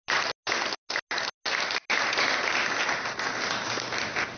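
Audience applauding in a small room, cut by several brief dropouts in the first two seconds, then clapping steadily until it stops just before the end.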